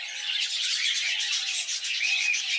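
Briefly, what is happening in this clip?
A roomful of caged budgerigars chattering.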